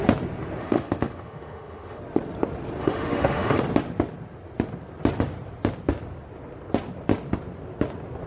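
Aerial fireworks bursting: an irregular string of sharp bangs and pops, a few a second, over a steady crackling hiss.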